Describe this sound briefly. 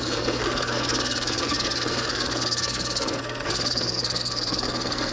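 Electric drill running steadily as it bores a pilot hole in an aluminium plate.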